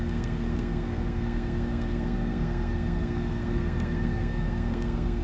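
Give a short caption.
Steady machine hum with constant low tones and a background hiss, broken by a few faint light ticks.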